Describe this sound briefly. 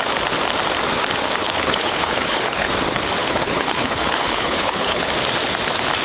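Mercedes-Benz 4matic car ploughing through deep snow. Snow sprays against the body and packs under the car, heard as a loud, steady rushing hiss full of fine crackle, much like heavy rain on the car.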